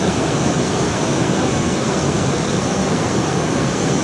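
Steady rushing of fast-flowing river water, an even, unbroken noise.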